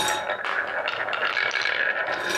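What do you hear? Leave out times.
Many wooden balls rolling and clacking together around a wooden funnel bowl and along wooden block track, a dense continuous rattle of rolling and knocking wood.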